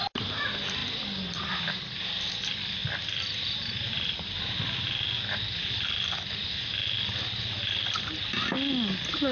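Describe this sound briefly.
Night chorus of frogs and insects.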